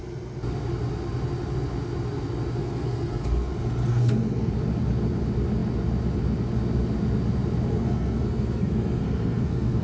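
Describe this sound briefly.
Belt-driven squirrel-cage blower motor of an oil-fired hot-air furnace running with a chattering noise, which the owner suspects comes from the motor's centrifugal switch. The oil burner runs alongside.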